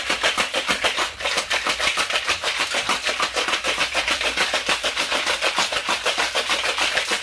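Ice cubes rattling hard inside a copper-coloured metal cocktail shaker being shaken vigorously, a loud, fast, even clatter of several strokes a second as the drink is chilled.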